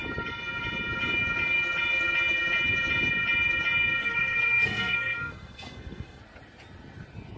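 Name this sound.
train horn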